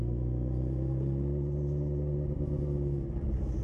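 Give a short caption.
Sport motorcycle engine running while riding, heard from on the bike.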